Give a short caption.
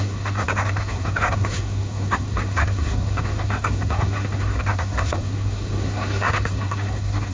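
Pen tip scratching on paper as Chinese characters are handwritten, in quick runs of short strokes with brief pauses between them, over a steady low hum.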